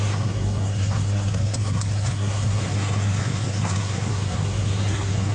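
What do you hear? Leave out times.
Steady low hum under outdoor background noise, with a few faint scattered clicks.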